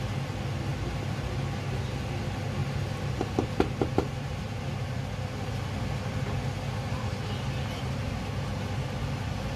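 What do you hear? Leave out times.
Steady low rumbling hum over a pot of sinigang (shrimp and cabbage soup) at a rolling boil on a stove.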